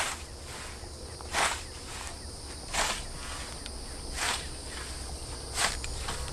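Hand scythe mowing grass: a short swish with each stroke, five strokes about a second and a half apart.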